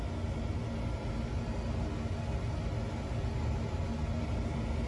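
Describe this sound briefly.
Slant/Fin oil-fired boiler running steadily, its burner still firing well into a long heating run: an even, low-pitched running noise with no clicks or changes.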